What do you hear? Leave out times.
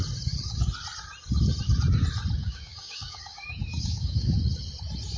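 Gusty wind buffeting the microphone of an RC ornithopter in flight, rising and falling in irregular low rumbles. Birds chirp in the background.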